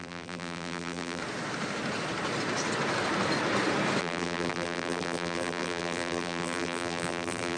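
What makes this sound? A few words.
train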